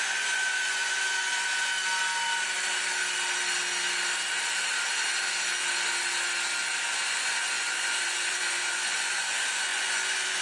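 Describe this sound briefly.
Crankshaft belt polisher with a 400-grit belt and white rouge running against the rear main seal surface of a Willys 134 crankshaft as it turns in a Storm Vulcan 15A crankshaft grinder: a steady machine whine over a rubbing hiss.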